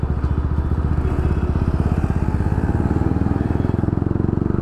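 Bajaj Pulsar RS 200's single-cylinder engine running steadily while the bike is ridden, heard from on board.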